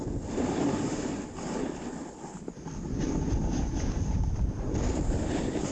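Wind buffeting a GoPro's microphone while snowboarding downhill, mixed with the board sliding and scraping over groomed snow; the rush swells and eases with the turns.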